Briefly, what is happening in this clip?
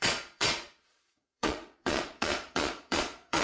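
Body hammer striking the edge of a sheet-metal bend laid over a steel I-beam.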